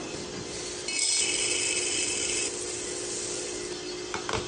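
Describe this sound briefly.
ARC 800G coffee roaster's cooling tray running: a steady fan hum with the stirring arms sweeping freshly roasted beans around the metal tray in a continuous rattling rush.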